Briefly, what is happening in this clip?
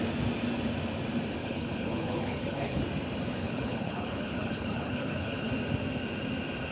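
Končar class 6112 electric multiple unit pulling into the platform and slowing past, growing louder as it comes alongside. A high whine falls slowly in pitch as the train loses speed.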